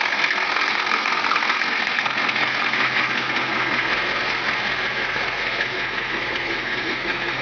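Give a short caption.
A 7.3 IDI V8 diesel swapped into a 1979 Ford F250 idling steadily just after a cold start, with a rapid, even clatter.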